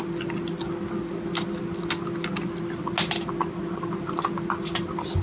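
Corgi puppy gnawing on a hard dog biscuit held in a hand: irregular crunchy clicks of teeth scraping and biting the biscuit, the loudest about two and a half seconds in. A faint steady hum runs underneath.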